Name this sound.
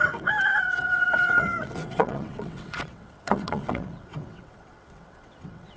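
rooster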